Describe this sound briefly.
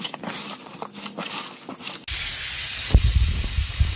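Hands mixing moist coco coir and perlite in a plastic tub: a crackly rustle of many small crunches and clicks.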